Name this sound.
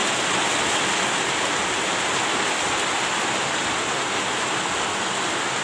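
rain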